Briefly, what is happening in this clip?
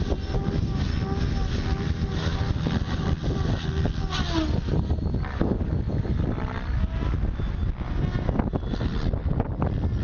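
Radio-controlled helicopter in flight, its rotor and motor whine wavering and gliding in pitch as it manoeuvres, over a heavy low rumble of wind on the microphone.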